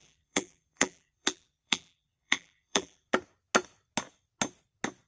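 Hatchet hewing the edge of a log round, with about a dozen quick, even chopping strokes, roughly two a second, that stop shortly before the end.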